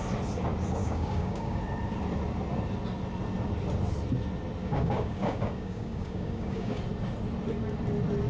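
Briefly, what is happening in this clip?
Kawasaki C151 metro train running, heard from inside the car: the whine of its GTO-VVVF traction motors in several tones that slowly shift in pitch over the rumble and clatter of wheels on track.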